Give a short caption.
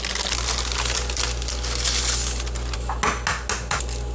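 Patty paper crinkling and rustling as it is peeled off frozen scallion-pancake sheets. It sticks and is hard to tear off because the pancake has softened.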